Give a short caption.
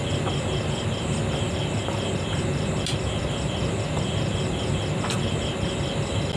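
Insects chirping steadily in a fast, even pulsing pattern, with a few sharp clicks of chewing and mouth sounds as momos are eaten.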